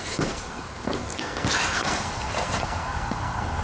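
A few light, irregular knocks and scuffs of handling and movement, over a faint steady low hum.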